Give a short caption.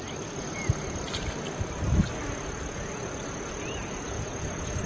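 Steady, high-pitched insect chorus.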